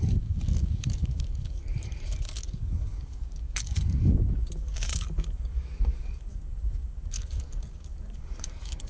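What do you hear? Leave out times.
Metal trad climbing gear (carabiners, cams and nuts on the harness rack and quickdraws) clinking and jingling as the climber moves up the crack.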